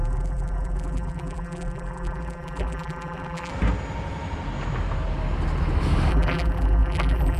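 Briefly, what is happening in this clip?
Automated side-loader garbage truck's diesel engine running as it moves along the street, swelling and easing several times.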